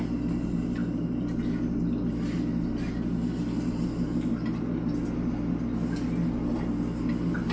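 A steady low hum fills the room, with faint scrapes and taps of a wooden spoon stirring thick sauce in a pot.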